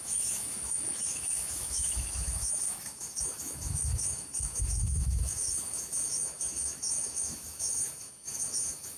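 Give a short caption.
Steady high-pitched chorus of insects.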